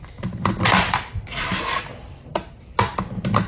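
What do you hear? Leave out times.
Loose coins clicking against the tabletop and clattering into a plastic jar of change: a run of sharp clinks broken by several short rattles.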